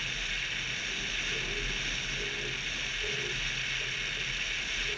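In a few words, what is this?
wind noise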